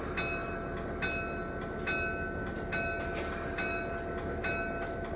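The EMD GP9 diesel locomotive's bell ringing about once a second over the steady rumble of its 16-cylinder engine, heard from inside the cab.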